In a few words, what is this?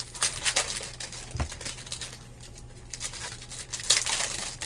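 foil wrapper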